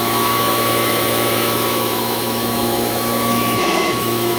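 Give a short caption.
1986 Kirby Heritage II upright vacuum cleaner running steadily as it is pushed back and forth over a rug, with lots of crunch in its sound.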